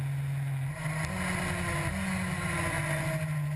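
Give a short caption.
Racing go-kart engine heard onboard while lapping, its pitch rising and falling over and over with the throttle.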